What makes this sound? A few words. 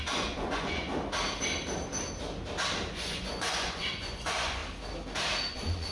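hammer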